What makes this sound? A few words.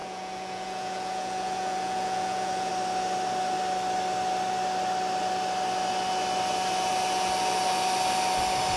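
fan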